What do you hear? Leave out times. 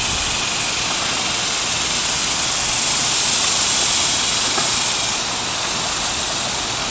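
Steady hiss of a bee vacuum drawing honeybees off a hive through its hose, swelling and easing a few times.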